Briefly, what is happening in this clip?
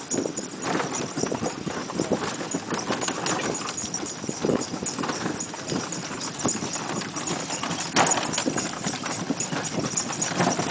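A cart pony's hooves clip-clopping steadily along the road as it pulls the cart.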